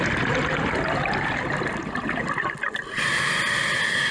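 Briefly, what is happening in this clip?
Scuba diver breathing through an open-circuit regulator.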